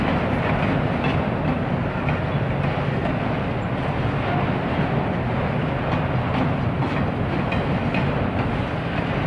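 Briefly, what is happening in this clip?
Train rolling past: a steady rumble of wheels on the rails, with light, irregular clicks.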